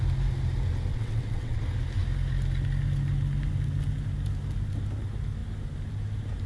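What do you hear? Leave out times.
Car engines rumbling steadily.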